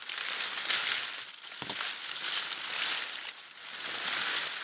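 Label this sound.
grass rustling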